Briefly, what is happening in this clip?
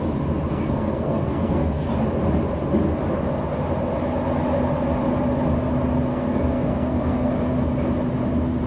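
Berlin U-Bahn F92 train running, heard from inside the car: a continuous rumble of wheels and running gear.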